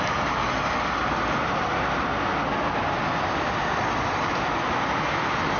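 Steady wash of distant road-traffic noise, even and unbroken, with no calls from the brooding wood pigeon.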